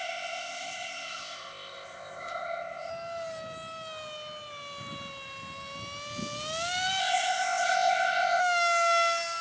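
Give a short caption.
Electric 2212 2200 kV brushless motor and 6x4 propeller of a foam RC F-117 whining in flight.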